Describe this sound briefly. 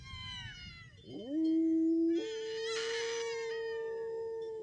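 A dog howling.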